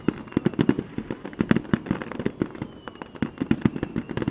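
Aerial fireworks bursting in a rapid, irregular string of sharp bangs and crackling pops, several a second.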